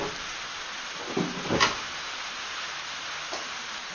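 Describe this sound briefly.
Steady hiss of light rain, with a few sharp knocks and clunks.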